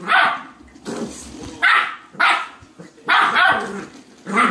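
Boxer puppy barking repeatedly, about six short barks spaced unevenly.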